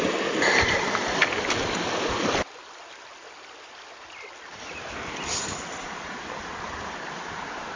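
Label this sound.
creek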